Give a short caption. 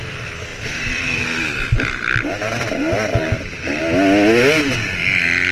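Motocross bike engine revving up and falling back again and again as the throttle is opened and closed, with wind rushing over the bike-mounted camera.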